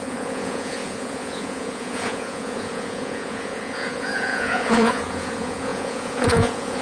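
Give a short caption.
Honeybees buzzing around their hives, a steady hum.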